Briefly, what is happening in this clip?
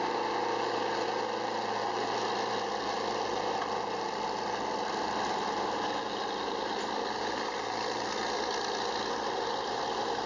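Diesel engine of heavy earthmoving equipment running steadily at an even speed.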